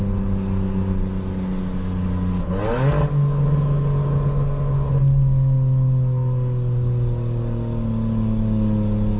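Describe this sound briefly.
Hyundai HB20 1.0 three-cylinder engine heard from inside the cabin, its exhaust cutout valve open, pulling through the gears. The pitch climbs and falls again and again as the driver accelerates, shifts and lifts off.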